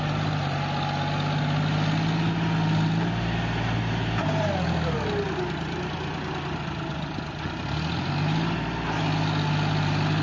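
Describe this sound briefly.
Diesel engines of a JCB 3DX backhoe loader and a tractor running close by. The engine note steps up and down several times as the backhoe digs and loads soil, and a higher whine slides in pitch now and then.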